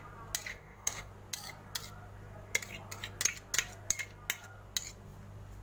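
Metal ladle clinking and scraping against a metal baking tray while spreading thick béchamel sauce over penne: irregular sharp clinks, bunched most closely in the middle.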